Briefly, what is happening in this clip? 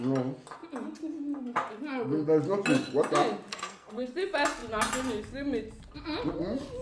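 Eating utensils clinking and scraping against dishes in quick, irregular strokes during hurried eating of yam and pepper soup, with wordless voice sounds mixed in.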